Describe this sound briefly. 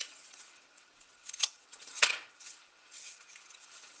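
Rustling of salal and other cut greenery being handled and pushed into floral foam, with a scatter of sharp clicks and snaps.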